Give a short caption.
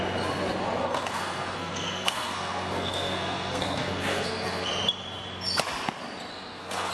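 Badminton doubles rally.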